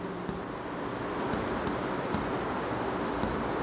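Chalk writing on a chalkboard: an irregular run of short scratching strokes as a line of words is written out.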